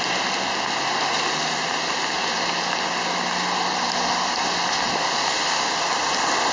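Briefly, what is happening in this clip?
Steady hiss of car tyres on wet pavement as cars drive across the tracks.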